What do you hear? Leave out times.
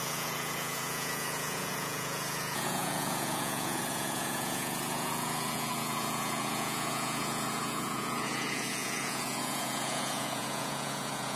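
Small air-cooled petrol engine of a Neva walk-behind tractor running steadily at working speed, driving a Zarya rotary mower through tall grass and weeds.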